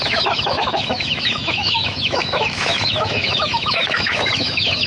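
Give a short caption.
A flock of chickens calling as they forage: a dense, continuous chorus of short high-pitched cheeping, with a few louder calls standing out.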